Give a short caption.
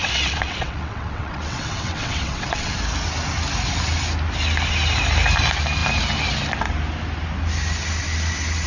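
Electric motors of a remote-controlled Lego Technic Volvo L350F wheel loader whining in spurts, stopping and starting several times, as it drives and works its bucket through snow. Scattered clicks and crunches sit over a low rumble.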